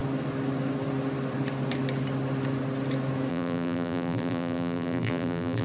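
A steady low mechanical hum with a few scattered light clicks and ticks, the loudest about five seconds in.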